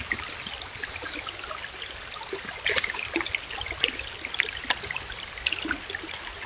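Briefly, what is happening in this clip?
Shallow rocky stream trickling and babbling over stones: a steady rush of water with many small splashes and plinks.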